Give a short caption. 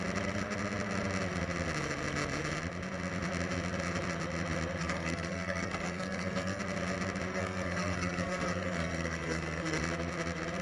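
Blade 350 QX3 quadcopter's motors and propellers buzzing steadily, heard close up from the camera on board.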